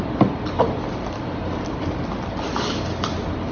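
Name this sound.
chopsticks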